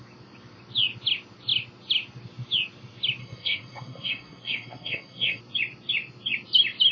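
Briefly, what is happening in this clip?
Songbirds singing.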